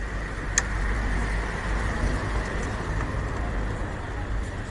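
Steady low background rumble with one light click about a second in.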